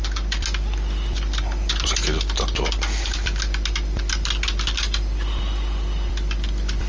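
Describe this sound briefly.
Typing on a computer keyboard.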